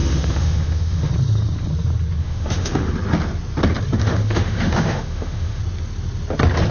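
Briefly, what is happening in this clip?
Rear-loader garbage truck engine running with a steady low rumble.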